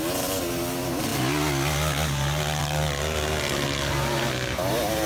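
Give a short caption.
Enduro dirt bike engines revving hard on a steep climb.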